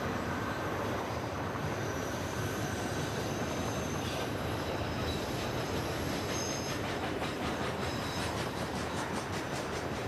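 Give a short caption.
Autorack cars of a CSX freight train rolling past: a loud, steady rumble and rattle of steel wheels on rail.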